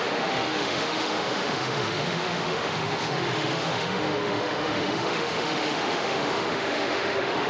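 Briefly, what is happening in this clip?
Several dirt late model race cars' V8 engines running at racing speed on a dirt oval, their overlapping pitches sliding down and back up again and again as the cars lap.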